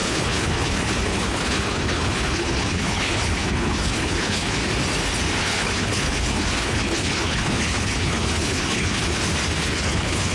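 Freight cars rolling past close by: steel wheels on rail making a steady, loud rumble.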